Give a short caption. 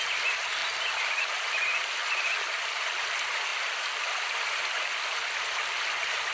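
Steady rush of running water, with faint high chirps now and then.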